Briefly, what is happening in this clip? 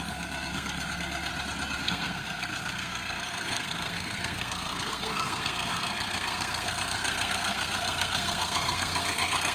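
Farm tractor's diesel engine running, growing steadily louder as the tractor drives closer.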